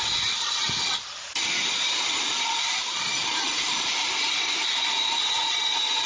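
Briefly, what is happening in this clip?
Handheld angle grinder with a sanding disc running at speed against the cut edge of a granite slab, a steady high whine with grinding hiss.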